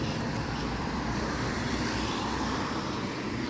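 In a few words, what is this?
vehicle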